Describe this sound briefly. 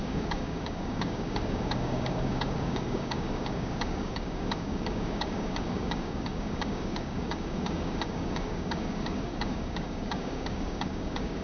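A car's turn-signal indicator ticking at an even pace inside the cabin while the car stands still, signalling a turn. A low steady hum sits underneath.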